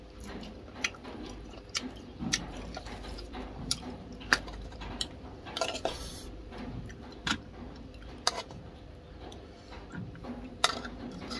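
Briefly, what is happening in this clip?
Close-up eating sounds: chewing and smacking mouth clicks, with light taps of wooden chopsticks against a bowl.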